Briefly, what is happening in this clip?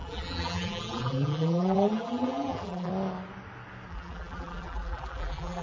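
Audi TT RS's turbocharged 2.5-litre five-cylinder engine accelerating hard several times, each pull rising in pitch and dropping at an upshift. In the last part two cars accelerate together, their engine notes overlapping.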